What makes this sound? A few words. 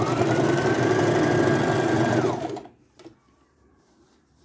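sewing machine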